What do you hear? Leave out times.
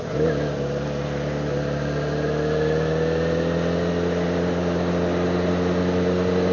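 Yamaha XJ6's inline-four engine under way.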